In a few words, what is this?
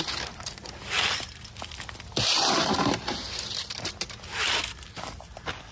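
shovel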